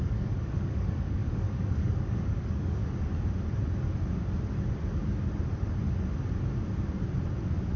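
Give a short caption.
Steady low rumble of a Boeing 787-9 airliner in flight, its engines and rushing airflow heard from inside the cabin.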